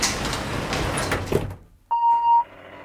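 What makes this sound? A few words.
elevator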